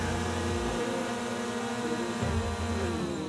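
Small quadcopter drone's motors and propellers running in a steady, high buzz as it is held aloft by hand; the buzz cuts off just before the end.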